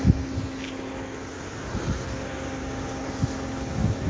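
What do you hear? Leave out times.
A car's engine running close by, a steady hum, with a few low bumps of wind or handling on the microphone.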